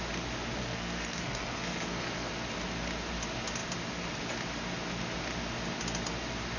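Computer mouse button clicked in three quick groups, double-clicks that open Amiga Workbench drawer windows, over a steady low hum.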